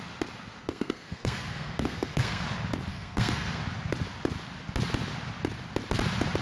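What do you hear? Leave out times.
Rapid barrage of aerial firework shells bursting.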